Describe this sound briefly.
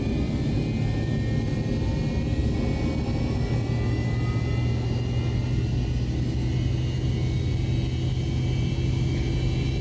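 Cabin sound near the rear of a McDonnell Douglas MD-88, from its tail-mounted Pratt & Whitney JT8D turbofan running during a single-engine taxi. It is a steady, loud low drone.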